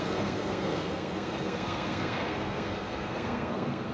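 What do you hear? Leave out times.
Airbus A330 jet airliner passing low overhead on approach with its landing gear down.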